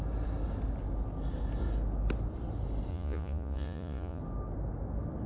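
Rustling, crunching handling of groundbait and pellets being pressed by hand into a method feeder, over a steady low rumble, with a sharp click about two seconds in.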